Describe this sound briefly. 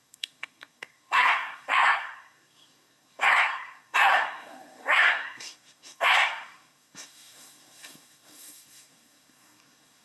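Miniature pinscher barking at its own reflection in a fireplace's glass door: short, sharp barks in clusters of one to four.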